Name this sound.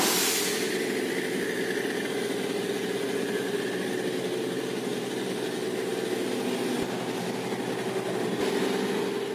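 drilling rig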